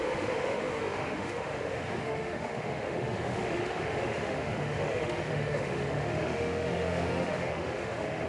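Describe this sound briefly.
Off-road vehicle's engine running under way, revving up and falling back again and again as the throttle is worked over uneven ground.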